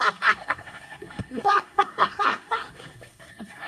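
A person laughing in two runs of short, quick "ha" bursts, each falling in pitch, with a brief pause between the runs. A single sharp pop comes about one and a half seconds in.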